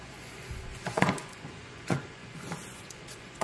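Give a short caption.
Hard plastic card holders being handled and set against a display shelf: a few short plastic clicks and knocks.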